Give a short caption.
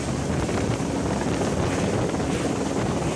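Rescue helicopter hovering overhead, its rotor and turbine giving a steady loud roar with wind buffeting the microphone.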